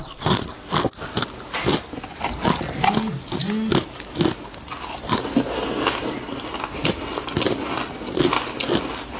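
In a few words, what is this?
ice chewing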